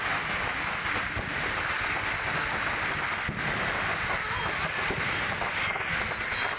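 Steady road noise of motorbikes, scooters and a van passing close by, an even rushing wash with no clear engine note.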